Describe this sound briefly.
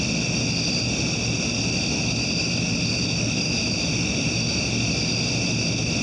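Night insect chorus: a steady, shrill chirring in several high pitches that does not let up, over a low steady rumble.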